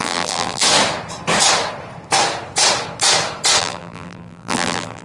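An irregular series of sharp knocks and thuds on steel, about two a second, each with a short ringing decay: construction work on a rebar mat over corrugated metal decking. The last knock comes about four and a half seconds in.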